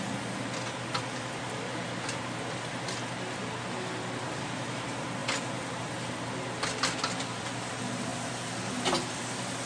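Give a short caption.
Shrimp and scallops sizzling in oil in a carbon-steel wok, a steady hiss with a low hum beneath. Occasional sharp clicks and knocks come as the seafood is stirred and mussels go into the pan.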